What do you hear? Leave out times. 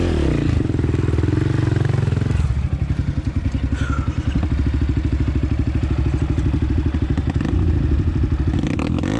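Honda CRF250F trail bike's single-cylinder four-stroke engine running under way, the revs rising and falling again and again as the throttle is opened and shut.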